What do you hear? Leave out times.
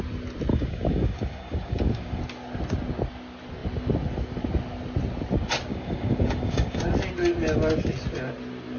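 A deck of tarot cards being shuffled and handled over a wooden table: a fast, irregular patter of soft card slaps and flicks.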